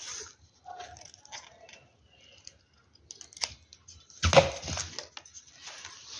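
Scissors snipping through folded paper, then the cut paper pattern crinkling and rustling as it is handled and unfolded, the loudest rustle about four and a half seconds in.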